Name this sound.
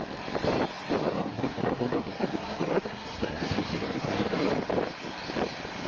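wind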